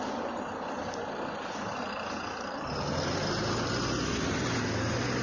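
LiAZ 5292.22 city bus with a MAN D0836 inline-six diesel moving off and passing close by. Its low engine hum comes in strongly and grows louder about two and a half seconds in, as the rear-mounted engine draws level.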